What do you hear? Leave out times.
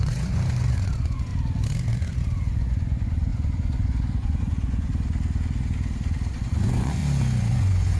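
Two motorcycle engines idling, a Honda Shadow V-twin and a Kawasaki W650 parallel twin.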